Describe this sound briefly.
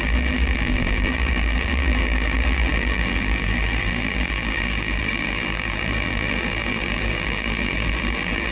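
Floatplane engines and propellers running steadily as the plane taxis on the water, with a high steady whine over a low rumble.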